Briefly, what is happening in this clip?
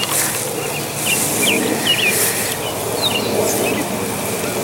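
Birds chirping and calling in short repeated notes over steady outdoor background noise.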